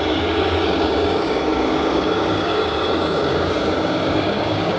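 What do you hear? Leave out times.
Radio-controlled model trucks running, a steady mechanical vehicle sound.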